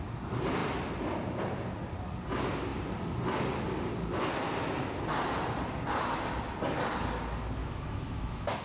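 Low rumble of a car rolling slowly up, under a series of sharp thuds about once a second, the last and loudest near the end.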